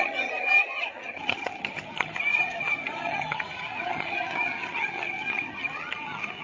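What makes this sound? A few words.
crowd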